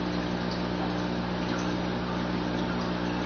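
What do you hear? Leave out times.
Steady low mechanical hum with an even hiss over it and a few faint ticks: indoor room noise.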